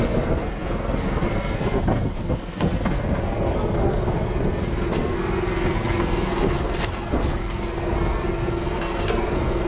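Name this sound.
boat engine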